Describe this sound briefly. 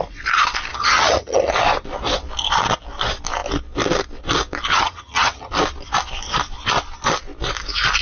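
Ice being bitten and chewed close to the microphone.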